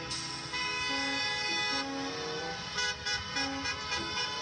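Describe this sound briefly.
School bus horns honking as a line of buses pulls out, several horns sounding at once and overlapping.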